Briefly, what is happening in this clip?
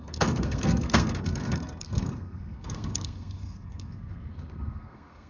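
Thick black marker dragged across galvanized sheet metal, writing a tag.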